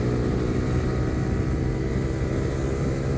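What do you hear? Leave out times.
Yamaha R15 V3's 155 cc single-cylinder engine running steadily at cruising speed of around 100 km/h, heard from the rider's position, its pitch drifting slightly down and back up a few times as the throttle changes.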